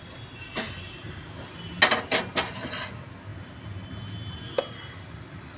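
Stainless steel pan being handled, giving a few sharp metal clinks and clanks. The loudest cluster comes about one and a half to two and a half seconds in, with one more knock near the end.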